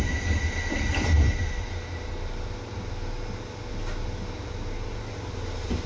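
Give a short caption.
Seibu 2000-series electric commuter train heard from inside the car.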